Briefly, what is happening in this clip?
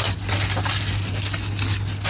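Aluminium foil crinkling and crackling as it is pressed and smoothed by hand into a round baking pan to line it.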